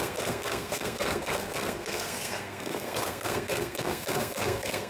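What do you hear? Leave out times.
Wire balloon whisk beating thick cake batter in a stainless steel bowl: a rapid, uneven run of clicks and taps as the wires strike the bowl, mixing the batter until smooth.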